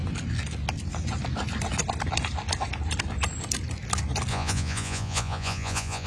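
Golden snub-nosed monkey chewing juicy orange segments close to the microphone: rapid, irregular wet smacking and clicking, over a low steady rumble.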